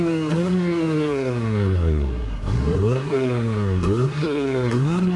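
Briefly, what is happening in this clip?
Acura RSX Type-S four-cylinder engine free-revving through an Apexi WS2 aftermarket exhaust: a string of quick throttle blips, each revving up and dropping back.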